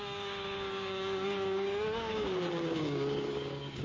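Snowmobile engine running at high revs, growing louder; about two seconds in its pitch rises briefly and then falls, and just before the end it revs up sharply and cuts off suddenly.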